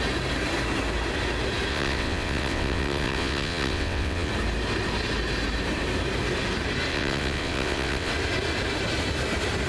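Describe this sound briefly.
Freight train cars, loaded tank cars and covered hoppers, rolling past close by with a steady rumble and clatter of steel wheels on the rails. A faint high wheel squeal comes and goes.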